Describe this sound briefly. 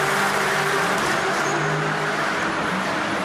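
Two drift cars in tandem, engines revving up and falling back again and again through the corners, over a constant hiss of tyres sliding.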